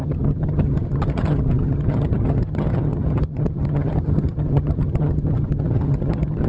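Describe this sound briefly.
Wind buffeting the microphone: a loud, steady low rumble with no letup.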